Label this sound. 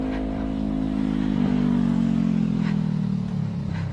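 car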